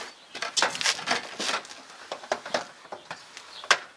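Irregular light clicks and taps of hands working a metal door-reveal trim strip against the door frame as it is test-fitted, with one sharper click about four seconds in.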